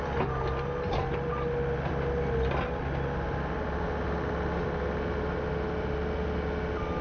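A machine's engine running steadily, with a held whining tone over it and a few light knocks.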